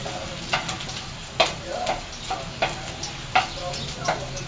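Spatula stirring in a wok and knocking against it in irregular sharp clicks, over a light sizzle of garlic and onion sautéing in a little oil.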